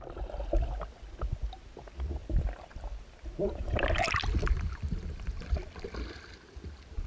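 Water around a kayak during a capsize and storm roll, heard through a deck camera that is underwater: a muffled gurgling rumble with scattered knocks, then a loud splashing rush about three and a half seconds in as the kayak rolls back upright, followed by quieter water washing over the deck.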